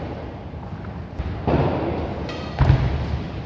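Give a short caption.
A few sharp strikes of a badminton racket on a shuttlecock and thuds on the court.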